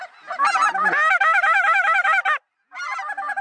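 A large flock of geese calling overhead, many honks overlapping in a dense chorus. The sound cuts out abruptly for a moment about two and a half seconds in, then the calling resumes.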